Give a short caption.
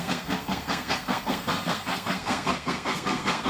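Steam train chugging.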